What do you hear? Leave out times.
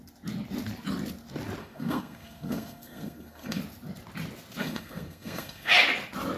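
Dogs growling and grunting in short low bursts while play-fighting.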